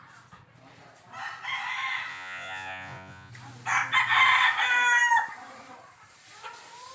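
Roosters crowing: two long crows about two seconds apart, the second louder.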